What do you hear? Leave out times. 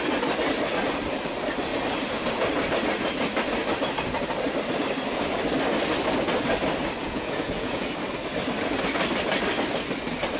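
Union Pacific freight train's tank cars rolling past at close range: a steady loud rumble of wheels on rail, with an irregular clickety-clack of wheels over rail joints.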